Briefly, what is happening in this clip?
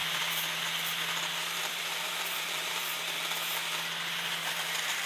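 Angle grinder running and grinding a steel shaft clamped in a vise.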